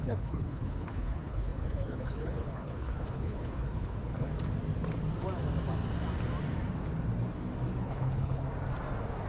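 Busy city street ambience: passers-by talking over a steady rumble of road traffic, with a car going by about five and a half seconds in.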